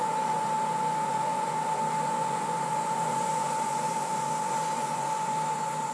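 Powermatic table saw running without cutting: a steady machine hum with a high, even whine. It begins to fade out near the end.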